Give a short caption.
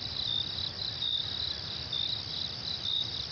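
Crickets chirping in a steady chorus: a continuous high trill with evenly repeating chirps pulsing over it.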